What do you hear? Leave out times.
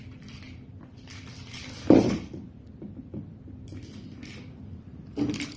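Shiba Inu chewing and mouthing a plush toy: scattered soft crunches and rustles.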